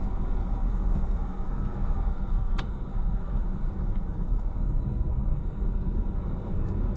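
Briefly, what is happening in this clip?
Car driving at a steady speed, heard from inside the cabin: a continuous low rumble of engine and tyres on the road.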